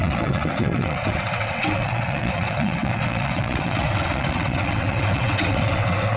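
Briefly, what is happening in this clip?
Swaraj 744 tractor's diesel engine running steadily under load as it pulls a fully loaded sand trolley over soft sandy ground.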